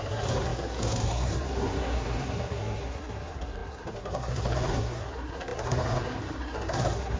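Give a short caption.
Tractor diesel engine running, heard from the driver's seat with a steady low knocking rumble and a few sharp knocks, the tractor being moved.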